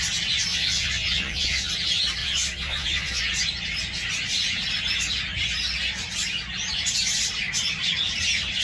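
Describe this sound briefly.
A flock of aviary birds chirping and chattering continuously.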